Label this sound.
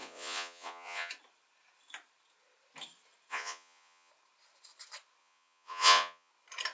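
drill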